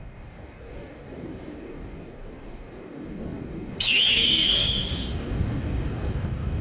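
Surf washing up on a sandy beach, with wind on the microphone. About halfway through, a sudden loud high tone comes in with a quick warble, then holds and fades over about a second and a half.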